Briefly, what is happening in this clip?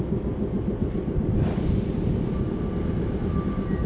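Sanyo Electric Railway electric train passing close by, its wheels clacking over rail joints.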